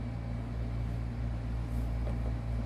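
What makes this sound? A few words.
hum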